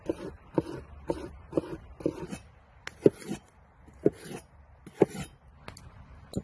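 A large knife slicing crisp bell pepper on a wooden cutting board: each cut gives a crunch and a knock on the board. The cuts come about two a second at first, then three heavier, more widely spaced chops and two lighter ones near the end.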